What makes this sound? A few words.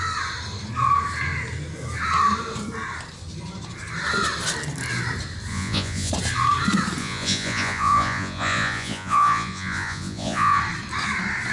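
bird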